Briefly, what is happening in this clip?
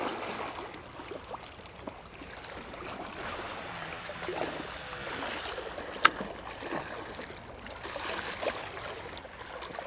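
Sea waves washing and lapping against a rocky shore.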